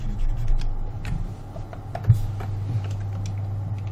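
Scattered clicks and taps from a computer keyboard and mouse, one louder knock a little past halfway, over a steady low hum.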